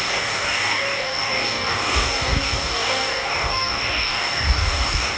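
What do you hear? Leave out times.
Electric hair clippers buzzing steadily as they cut a man's hair short, with a few low thumps of handling.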